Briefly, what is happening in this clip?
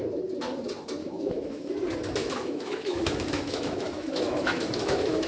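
A flock of domestic high-flying pigeons cooing together in a wire-mesh loft: a steady, overlapping chorus of low coos. A few sharp clicks sound now and then.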